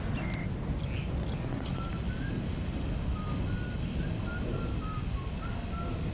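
Outdoor ambience: a steady low rumble, with a bird chirping in short repeated notes and a few sharp taps in the first two seconds.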